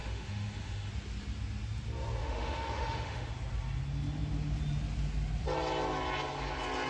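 Union Pacific freight locomotive's air horn sounding for a grade crossing: a shorter blast about two seconds in, then a long blast from about five and a half seconds in. A steady low engine rumble runs underneath.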